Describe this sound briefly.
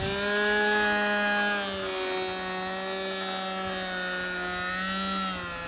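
The 10 cc nitro glow engine of an RC plane in flight, buzzing continuously. Its pitch swings up and down as the throttle changes and the plane passes, and it holds steady for stretches at high power.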